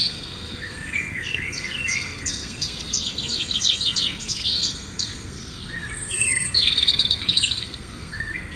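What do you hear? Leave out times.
Songbirds singing.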